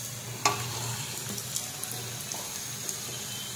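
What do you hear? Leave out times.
Green sorghum ponk patties deep-frying in hot oil in a pan: a steady sizzle with fine crackling, broken by a few light clicks.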